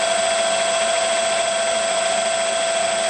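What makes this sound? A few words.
lathe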